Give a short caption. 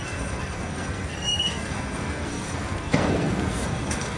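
Freight train of covered hopper and tank cars rolling past: a steady rumble of steel wheels on rail, broken by several short, high-pitched wheel squeals.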